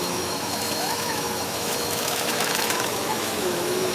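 Upright bagless vacuum cleaner running over carpet with a steady motor whine. From about a second in to about three seconds in, a fast rattling of clicks rides over it.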